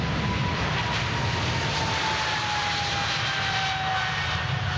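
Boeing 777-300ER's twin GE90-115B turbofans at takeoff power as the jet rolls past on its takeoff run: a loud, steady rumbling roar with a whine that falls slowly in pitch as the aircraft goes by.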